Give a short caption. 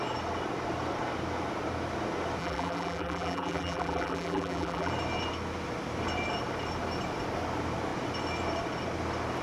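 Truck-mounted borewell drilling rig running steadily while drilling a borehole: a loud, even machine noise with a low hum under it and short high ringing notes coming and going.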